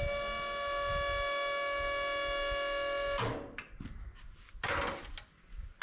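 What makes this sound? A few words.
hydraulic pump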